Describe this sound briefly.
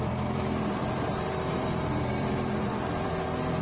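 CNC molybdenum wire EDM cutting machine running: a steady mechanical hum with several steady tones, over an even hiss.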